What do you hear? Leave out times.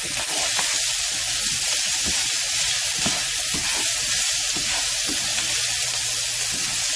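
Diced onion, carrot and celery sizzling steadily in a frying pan, stirred with a spoon that scrapes and taps lightly against the pan.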